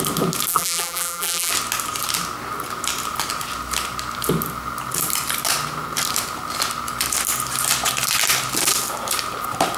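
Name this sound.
plastic wrap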